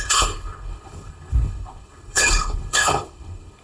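Fingers pressing soft Oreo-biscuit dough into a plastic modak mould: three brief rubbing, handling sounds, one just after the start and two close together in the second half.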